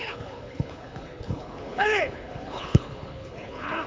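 Live pitch sound from a football match: short shouted calls from players and a few sharp thuds of the ball being kicked, the loudest thud about three seconds in.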